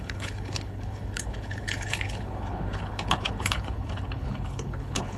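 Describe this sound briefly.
Keys jangling, with scattered small clicks and knocks of handling inside a pickup's cab, over a steady low hum.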